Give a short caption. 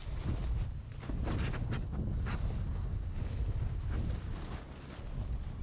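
Wind buffeting the microphone, with repeated crinkling and flapping of an inflatable kitesurfing kite's fabric canopy as it is flipped over.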